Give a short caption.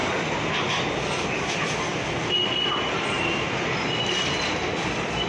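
Thin plastic bag rustling in short bursts as handfuls of raw chicken pieces are dropped in and the bag is twisted shut, over a steady background hum.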